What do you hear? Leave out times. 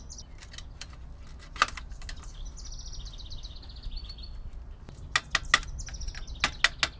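Electrical wires being handled and fed into a metal AC disconnect box.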